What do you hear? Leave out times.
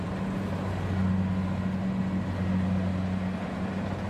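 Kubota DC70 combine harvester running steadily while cutting rice: the diesel engine and threshing machinery make a continuous drone.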